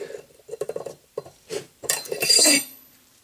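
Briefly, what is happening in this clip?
Scattered metallic clinks and knocks as the steel drive-roller drum of a reel mower is handled on a workbench.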